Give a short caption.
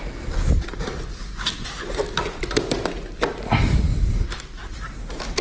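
A hand pressing and shifting a ceramic floor tile on its adhesive bed to seat and align it.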